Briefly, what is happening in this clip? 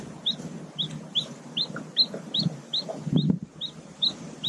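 Newly hatched mallard ducklings peeping.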